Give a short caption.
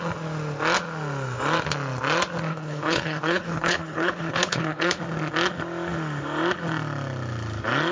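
BMW M6's twin-turbo V8 starting up and settling briefly.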